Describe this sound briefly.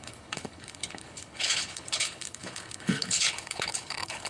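Hot charcoal poured from a chimney starter into a metal smoker drum.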